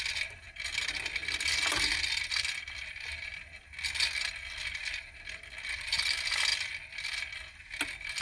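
Garrard 86SB synchronous belt-drive turntable running with its platter spinning, and a loose, uneven rattle like a set of marbles. The owner traces the rattle to something around the motor rather than the motor itself. There is a sharp click about one and a half seconds in and another near the end.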